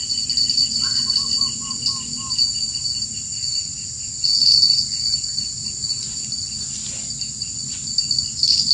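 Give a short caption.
Steady high-pitched chorus of insects chirring, with a few short knocks and rustles over it.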